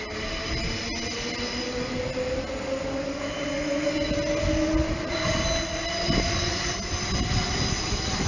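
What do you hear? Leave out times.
Queensland Rail electric suburban train pulling away, its traction motors giving a whine that climbs slowly in pitch as it gathers speed.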